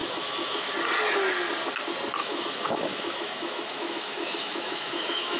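Steady background hiss with a few light clicks and taps about one and a half to two and a half seconds in, from hands handling a roll of double-sided mounting tape and peeling its backing.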